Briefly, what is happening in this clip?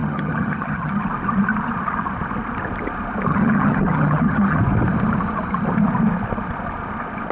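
Muffled underwater sound picked up by a camera held below the surface: an irregular low rumble that swells louder several times, with scattered faint clicks.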